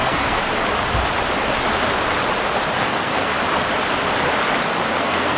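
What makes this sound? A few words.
peg hammer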